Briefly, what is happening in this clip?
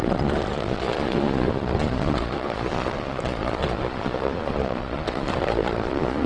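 Many fireworks going off at once: a dense, unbroken crackle of countless small bangs and pops.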